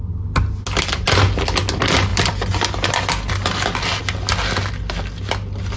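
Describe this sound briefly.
Kitchen handling sounds on a granite countertop as yoghurt and muesli are set out in plastic containers.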